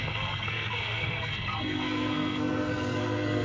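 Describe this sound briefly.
Locomotive horn of a CSX empty coal train.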